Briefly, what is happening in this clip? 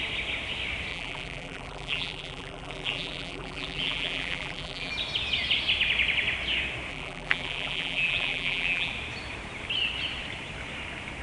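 Small forest songbirds singing, many overlapping chirps and trills, over a steady low background hiss.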